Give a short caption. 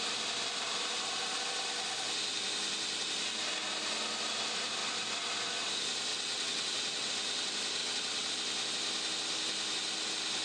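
Belt grinder running steadily while a hardened, tempered pattern-welded steel blade is ground against the abrasive belt.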